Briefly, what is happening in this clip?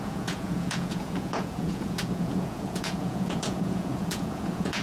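Wood fire crackling: irregular sharp pops and snaps, a few louder than the rest, over a low steady hum.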